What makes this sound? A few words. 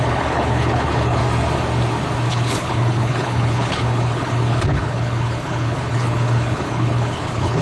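traffic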